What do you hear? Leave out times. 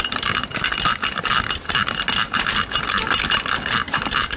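Screwdriver driving and snugging the screws on a Dometic RV furnace's burner assembly and gas valve, with rapid ratchet-like clicking.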